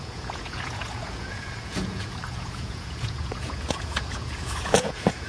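Hooked fish splashing at the pond surface as it is reeled toward the dock, with light clicks and one sharp knock about four and a half seconds in.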